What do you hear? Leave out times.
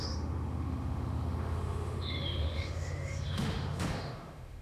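Film-soundtrack morning ambience: birds chirping over a low steady hum.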